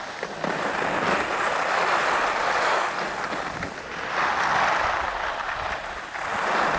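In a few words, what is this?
skis on snow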